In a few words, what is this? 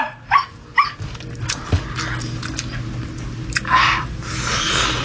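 dog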